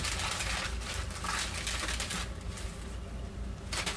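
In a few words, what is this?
shopping bag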